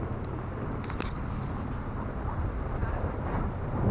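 Wind buffeting the camera's microphone on an exposed lookout tower: a steady, uneven low rumble, with a couple of faint clicks about a second in.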